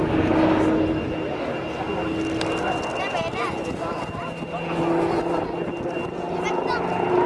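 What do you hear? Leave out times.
Eurocopter X3 hybrid helicopter in flight.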